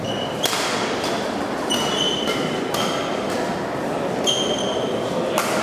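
Badminton rally: rackets striking a shuttlecock about once every second or so, with short high squeaks of shoes on the court floor, over a spectator murmur in a large hall.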